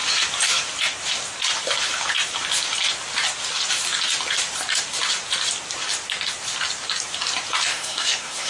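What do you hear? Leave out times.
A dog sniffing and snuffling at close range as it noses at a person lying down.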